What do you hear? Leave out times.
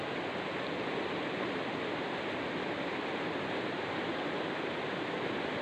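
Shallow river water rushing over and between boulders in a small cascade.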